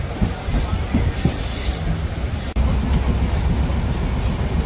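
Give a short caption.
Passenger train running, heard from inside the coach at an open window: a loud, steady rumble of the wheels on the track.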